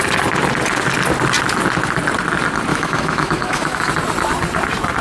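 Busy pedestrian street: many footsteps clicking on the pavement, with faint chatter of passers-by.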